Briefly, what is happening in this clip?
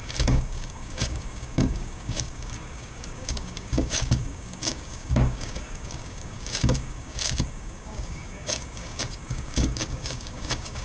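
A MoYu Meilong 10x10x10 M plastic speed cube being turned one-handed.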